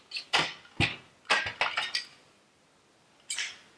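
Hard plastic tail-light parts (the chrome-plated Infiniti G37 housing and its clear plastic lens inserts) clicking and knocking against each other and the bench as they are handled. A quick run of sharp clicks and knocks through the first two seconds, then another about three and a half seconds in.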